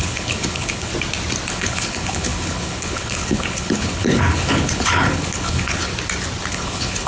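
A cat crunching dry kibble: faint, irregular crunches and clicks, with a short run of louder crunches a little past the middle.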